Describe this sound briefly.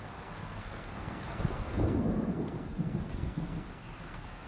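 Storm roar of tornado wind and heavy rain.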